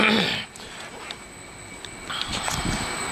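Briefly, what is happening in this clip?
A door of the 2008 Jeep Wrangler Unlimited being handled, amid shuffling movement that grows louder.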